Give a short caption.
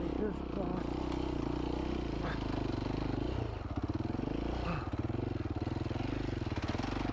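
Enduro dirt bike engine being ridden off-road, its pitch rising and falling again and again as the throttle is opened and closed on a wooded trail.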